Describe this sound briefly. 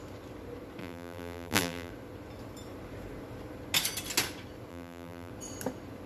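Metal hand tools being picked up and set down on a workbench.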